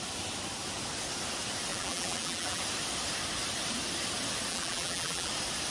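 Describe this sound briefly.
Mountain waterfall pouring down a rock face.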